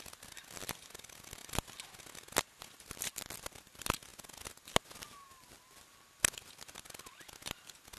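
Carving knife paring shavings off a small block of wood held in a bench vise. It makes irregular short slicing and scraping strokes, with a few sharper clicks between them.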